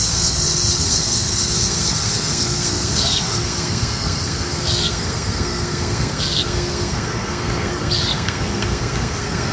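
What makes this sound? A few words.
nighthawk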